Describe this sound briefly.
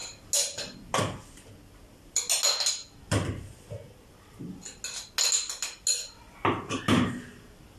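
A spoon clinking and scraping against a glass bowl and a small jar while a green herb-and-garlic fish marinade is spooned into the jar. The knocks and clinks are irregular, with a few longer scrapes.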